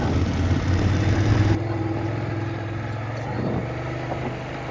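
Motorcycle engine pulling hard up a steep dirt-trail climb, then dropping abruptly about one and a half seconds in to a quieter, steadier running.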